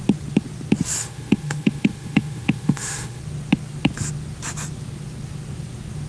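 Stylus tip tapping and clicking on an iPad's glass screen while words are handwritten: about a dozen sharp, uneven ticks over the first four seconds.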